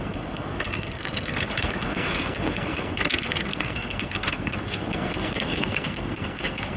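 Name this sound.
pocket watch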